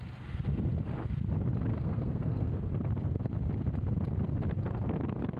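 Wind buffeting the microphone of a phone carried on a moving motorbike: a loud, steady rumbling rush, briefly softer just after the start.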